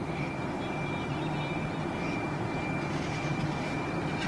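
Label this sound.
background rumble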